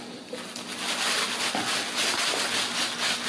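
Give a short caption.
Tissue paper and a paper gift bag rustling and crinkling as kittens paw at and climb into them.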